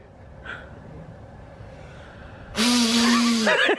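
A man blowing a snot rocket: a forceful blast of air out through the nose, about a second long, sprayed out as a loud hiss with a steady low hum under it. A short sniff comes under a second in, before the blast.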